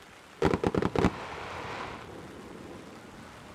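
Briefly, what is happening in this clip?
Starmine fireworks.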